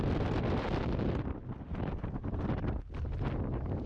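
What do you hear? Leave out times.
Loud rush of freefall wind buffeting the camera's microphone during a tandem skydive, carried on through the parachute opening.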